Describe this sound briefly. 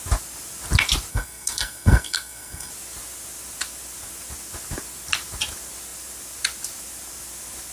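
Close-miked chewing and biting of grilled street-food skewers.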